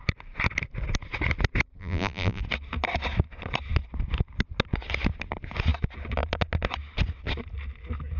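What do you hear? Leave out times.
Knocks, scrapes and rubbing from the camera being handled and fastened to an ATV's front. Under them is the low, steady running of an idling quad engine.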